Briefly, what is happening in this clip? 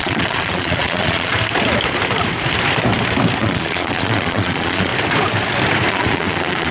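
Steady, rain-like hiss of splashing and rushing seawater around a pole-and-line fishing boat.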